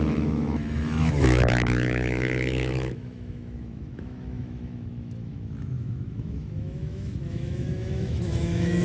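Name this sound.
motorcycle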